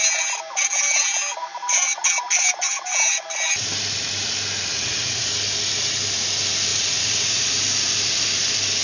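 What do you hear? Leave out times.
Wood lathe turning a wooden spindle. A turning chisel cuts the spinning wood in a run of short scraping strokes.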